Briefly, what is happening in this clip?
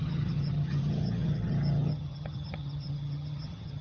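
Crickets and other insects chirping steadily in a repeating high trill.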